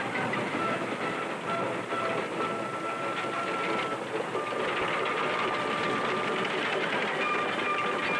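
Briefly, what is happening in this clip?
Steam train running.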